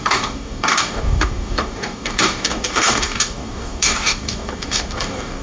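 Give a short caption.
Scattered light metallic clicks and clinks of a screwdriver working screws out of the sheet-metal rear cover of a Lenovo ThinkCentre M83z all-in-one PC.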